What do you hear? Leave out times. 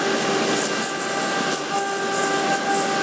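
Router spindle on a CNC flatbed cutting table running with a steady high whine while its bit mills a clear plastic sheet, a rough cutting noise over it. The cutting noise briefly drops away several times as the head moves between cuts.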